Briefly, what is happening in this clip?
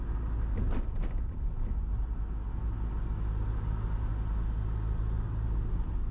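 Car driving in city traffic: a steady low rumble of engine and road noise.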